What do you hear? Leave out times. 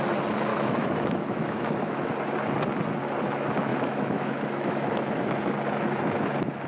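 Rescue helicopter running close by: a steady low drone from its rotor and turbine under a loud rushing noise.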